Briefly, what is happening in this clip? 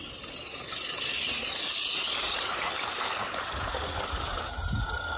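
A small 16 mm-scale garden-railway locomotive and its wagons running on the track.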